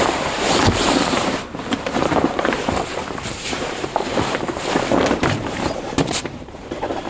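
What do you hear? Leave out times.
Fabric carry bag rustling and scraping against the folded pop-up ice shelter as the shelter is pulled out of it, in a run of irregular scratchy swishes.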